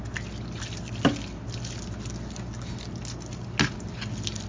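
Bare hands rubbing wet marinade and chopped garlic into raw pork loin: faint wet squelching, with two short sharp smacks, about a second in and near the end.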